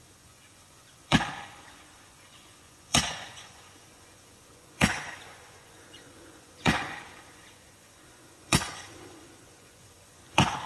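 Axe blows chopping into the base of a standing tree trunk to fell it: six sharp strikes at an even pace, about one every two seconds, each ringing out briefly.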